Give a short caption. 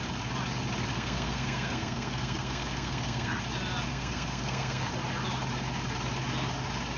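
A 1991 Sampo-Rosenlew 130 combine harvester's diesel engine and threshing gear running steadily under load as it cuts standing barley: a continuous, even mechanical drone.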